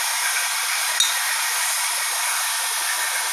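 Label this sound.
glassware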